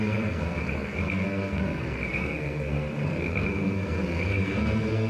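A deep rumbling drone, shifting in pitch every half second or so, with a steady high ringing tone held above it.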